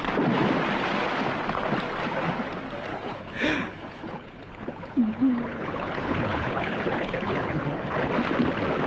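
Stream water rushing and splashing over rocks, a steady noise, with a few brief short sounds over it, one about three and a half seconds in.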